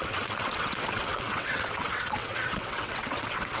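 Irregular light taps and crinkles of plastic being handled and pressed into a clear plastic storage bin, over a steady hiss of rain.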